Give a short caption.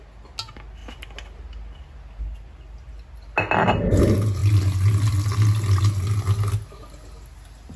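Water poured into an aluminium wok over fish.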